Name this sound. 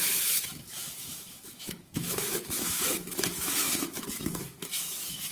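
fabric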